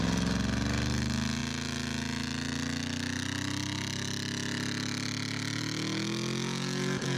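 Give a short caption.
Chevrolet Silverado pickup's engine revving hard through a burnout, its rear tires spinning on asphalt.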